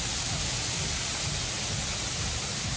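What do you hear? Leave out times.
Artificial waterfall at a water park pouring down at force: a loud, steady rush of falling, splashing water.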